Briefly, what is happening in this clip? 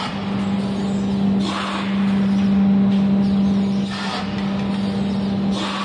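Automatic paper-pulp egg tray forming machine running.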